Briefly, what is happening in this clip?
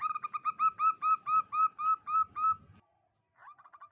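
Female zebra doves (perkutut) in breeding condition calling for males.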